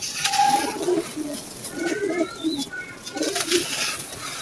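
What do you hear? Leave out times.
Dry, gritty sand-and-cement chunks crunching and crumbling in the hands, the grit sifting and trickling down, with birds cooing repeatedly and a few short chirps.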